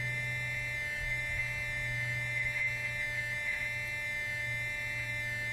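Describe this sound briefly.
Steady electrical hum and buzz, several unchanging tones held together.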